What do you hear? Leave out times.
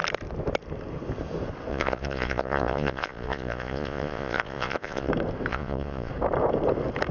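Gusty wind buffeting the camera microphone, with scattered scuffing steps and handling knocks.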